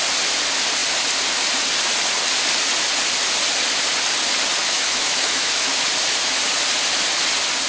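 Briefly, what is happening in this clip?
Waterfall running full down a steep rock face.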